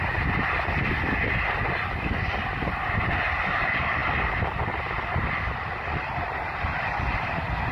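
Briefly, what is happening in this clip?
Jet engines of a taxiing four-engine Airbus A340-213 (CFM56 turbofans) running at low taxi power: a steady whine over a rumble.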